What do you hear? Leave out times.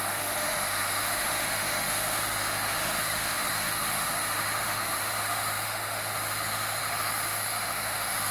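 Tractor engine running steadily with a Shaktiman side-shift rotavator hitched on, a constant low drone.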